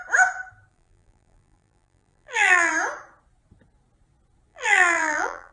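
A green amazon parrot mimicking a cat's meow: two short calls at the start, then two long meows about two seconds apart.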